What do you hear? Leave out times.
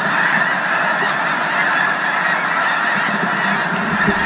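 A huge flock of snow geese calling all at once: a dense, unbroken chorus of honking.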